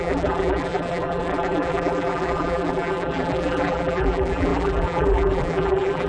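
Mahindra 83-horsepower diesel tractor engine working hard under load, pulling a nine-shank chisel plow through compacted ground, heard from inside the cab. A steady whine joins a little over halfway through.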